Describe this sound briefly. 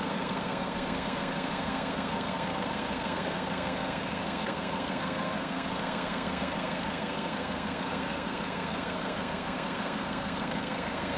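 Forklift engine running steadily at idle, a constant hum.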